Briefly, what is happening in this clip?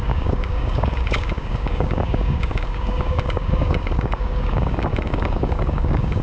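The electric whine of a QS V3 5000 W e-bike hub motor under hard power on a 72 V battery. It rises in pitch as the bike accelerates, holds high.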